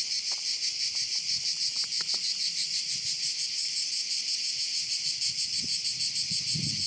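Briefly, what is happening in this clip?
Cicadas singing in chorus: a steady, high, rapidly pulsing buzz.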